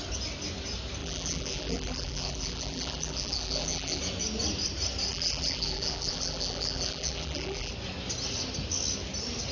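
Rapid, high-pitched animal chirping in the background, stopping briefly about three-quarters of the way through and then starting again, over a low steady hum.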